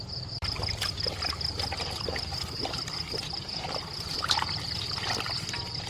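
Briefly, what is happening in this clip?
Hands swishing and sloshing insects in water in a metal basin, with dribbles and small splashes, over a steady high pulsing insect drone.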